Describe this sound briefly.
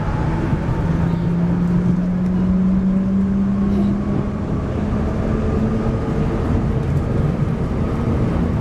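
New Shuttle rubber-tyred automated guideway train running at speed, heard from inside the front car: a steady rumble of tyres on the concrete guideway, with a motor whine that slowly climbs in pitch.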